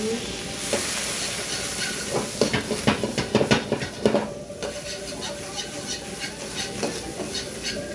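Diced carrots and peas frying in a hot wok, a steady sizzle, while a metal wok ladle scrapes and clanks against the pan. The loudest clatter comes in the middle as the wok is lifted and tossed, followed by lighter stir-frying with the ladle.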